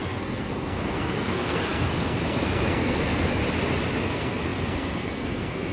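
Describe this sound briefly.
Ocean surf washing and surging against a pier wall.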